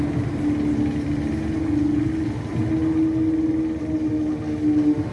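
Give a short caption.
Wicker Man wooden roller coaster trains rumbling along the wooden track, swelling and fading as they pass a few times, over a steady low drone.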